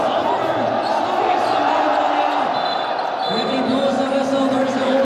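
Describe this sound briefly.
Indoor basketball game: a ball bouncing on the hardwood, a few short high squeaks and shouting voices echoing in a large gym.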